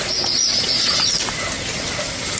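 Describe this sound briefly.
Many small birds chirping and twittering in a busy, high-pitched chorus.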